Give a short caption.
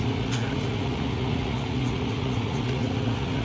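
A steady low machine hum that does not change, with a few very faint ticks over it.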